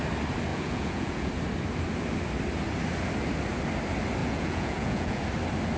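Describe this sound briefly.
Ocean surf breaking and washing up the beach: a steady rushing of waves, with some wind on the microphone.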